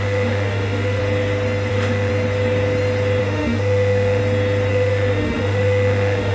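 Hoover Dynamic Next washing machine's drum motor turning the wet wash load, a steady whine over a low hum with no change in pitch.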